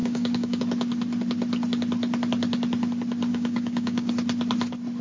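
Plastic spice shaker of paprika being shaken over fish fillets, making a rapid run of faint ticks that stops near the end.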